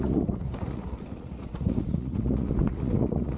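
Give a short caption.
Rocky Mountain Altitude mountain bike rattling down a rough dirt singletrack: a dense, irregular run of knocks from the tyres, chain and frame over the bumpy ground, with wind rumbling on the microphone.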